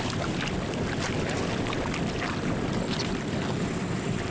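Wind buffeting the microphone over choppy water around a small drifting fishing boat, a steady rumble with scattered light splashes and knocks.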